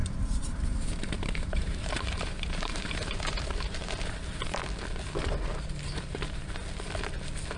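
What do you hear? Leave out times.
Blocks of reformed gym chalk crushed and crumbled in the hands over a bowl of loose chalk powder: an irregular run of soft crunches and crackles.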